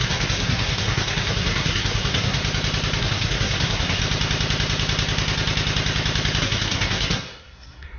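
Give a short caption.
A machine running steadily with a fast, even chatter.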